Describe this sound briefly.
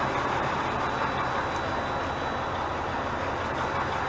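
Freightliner semi-truck's diesel engine idling, a steady even noise with a faint low hum.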